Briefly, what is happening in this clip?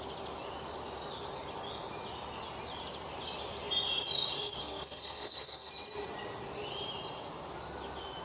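Small birds chirping and twittering in the background.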